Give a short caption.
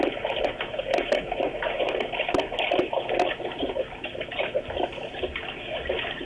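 Brown bear eating near the microphone: wet chewing and lip-smacking with dense crunching and crackling throughout.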